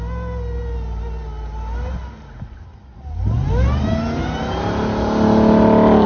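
Ram TRX's supercharged 6.2-litre Hemi V8 running steadily, easing off a little after two seconds in. It then revs sharply from about three and a half seconds as the wheels spin in the snow, and is loudest near the end.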